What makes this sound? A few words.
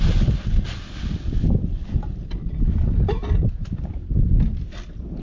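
wind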